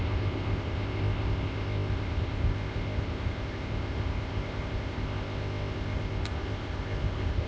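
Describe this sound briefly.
Steady interior noise of a Boeing 777 taxiing: a strong low rumble with a thin, steady high-pitched whine over it, unchanging throughout.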